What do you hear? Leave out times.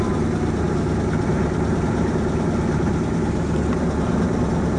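Off-road 4x4 engine idling steadily.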